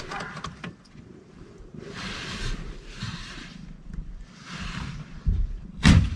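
A single sharp gunshot about five and a half seconds in, fired at a cornered porcupine at close range. Before it come three short, soft hissing sounds.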